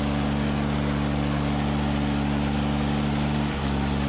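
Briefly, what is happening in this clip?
Swaraj 855 tractor's three-cylinder diesel engine running at steady revs under load while pulling two harrows.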